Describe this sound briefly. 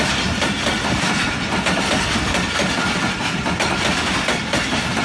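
Passenger coaches of an express train rolling past close by, their wheels clicking rapidly and continuously over the rail joints.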